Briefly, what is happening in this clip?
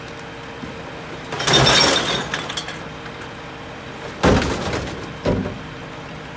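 Heil split-body rear-loader garbage truck idling steadily while recycling bins are tipped into its hopper: repeated crashes and clatters of bottles and cans falling in, with glass breaking and plastic bins knocking on the hopper edge.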